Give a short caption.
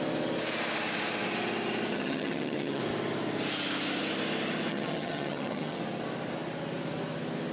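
Electric commuter train pulling away from the platform.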